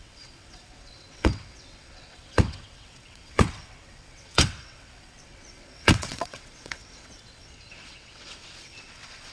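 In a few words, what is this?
saw and axe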